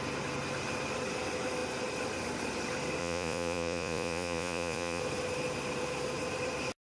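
Belt-driven saw cotton gin running steadily, its pulleys, belts and drive shaft turning with a constant mechanical drone and a steady hum. It cuts off suddenly near the end.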